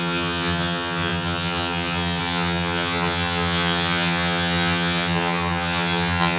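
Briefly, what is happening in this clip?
Ruris 731K ACC power tillers' engines running steadily while pulling plows through the soil.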